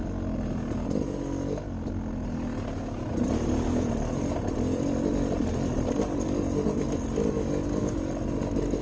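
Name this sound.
dirt bike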